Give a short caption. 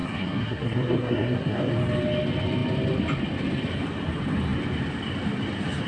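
Trolleybus electric traction motor whining as the trolleybus accelerates.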